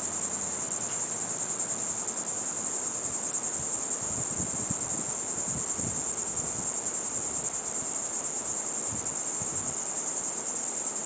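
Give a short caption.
Steady, high-pitched insect chorus that goes on without a break.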